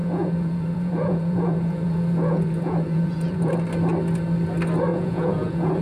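Airliner cabin noise while the jet moves on the ground: a steady low engine hum, with a rapid string of short higher-pitched pulses, about three a second, over it.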